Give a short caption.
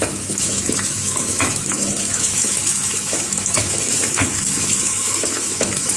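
Eggs sizzling in hot oil in a frying pan as they are stirred and scrambled with a spatula, with a steady high hiss and frequent small taps and scrapes of the spatula on the pan.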